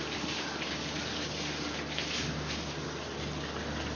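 Open-air railway station ambience: a steady rushing noise over a low, steady hum, with faint scuffs of footsteps on the footbridge stairs.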